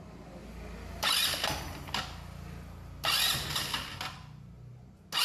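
Scooter engine cranked on its electric starter in three bursts of about a second each, spinning the front variator pulley and freshly fitted drive belt in the open CVT case.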